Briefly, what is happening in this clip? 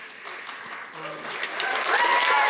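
Audience applauding.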